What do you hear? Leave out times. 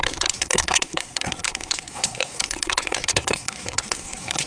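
Wood fire burning in a fireplace, crackling and popping with a dense, irregular run of sharp snaps.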